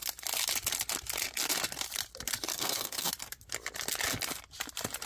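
Foil-lined wrapper of a 2023 Absolute Football trading-card pack being torn open and peeled back by hand: a steady run of crinkling, crackling rustles.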